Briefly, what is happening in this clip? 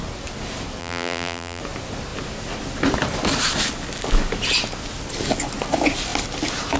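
Handling noise from plugging a power adapter's cord into a breast pump.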